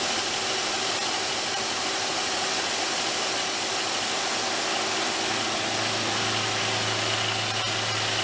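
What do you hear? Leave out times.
CNC milling machine running a dovetail cutter through a pistol slide, cutting the dovetail slot for a Bomar-style rear sight, with a steady hiss over the machining noise.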